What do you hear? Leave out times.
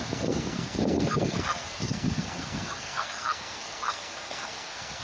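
Newly hatched mute swan cygnets peeping: a series of short, faint, high cheeps.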